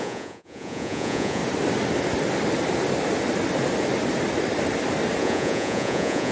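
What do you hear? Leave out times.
Shallow rocky stream running, a steady even rush of water.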